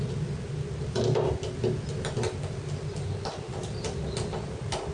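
Small clicks and taps of hands and a precision screwdriver working on a Samsung Galaxy Note 2's plastic back housing, with a louder knock about a second in and scattered light clicks after.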